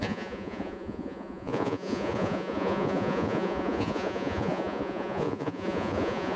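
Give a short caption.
A Celtic Fireworks 'Bang Tidy' 40-shot, 30 mm firework cake firing its full sequence.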